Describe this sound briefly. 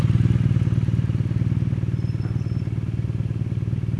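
BMW R nineT's boxer-twin engine running with a steady pulsing exhaust note.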